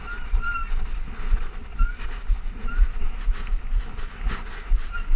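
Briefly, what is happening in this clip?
2013 Trek Rumblefish Pro mountain bike ridden fast over a bumpy dirt singletrack, heard from a chest-mounted camera. Deep wind buffeting on the microphone and a steady rattle of knocks from the bike over the bumps, with short high squeaks that come and go.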